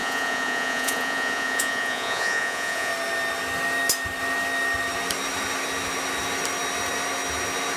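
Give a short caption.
1971 Hoover Junior 1354A upright vacuum cleaner running steadily with a constant whine, sucking through its hose and crevice nozzle.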